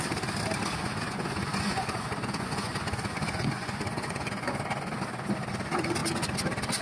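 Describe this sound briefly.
One-bag concrete mixer running steadily.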